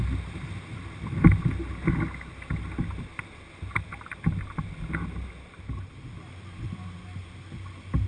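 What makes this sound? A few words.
river rapids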